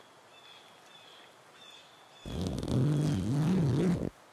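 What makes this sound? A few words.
bird, person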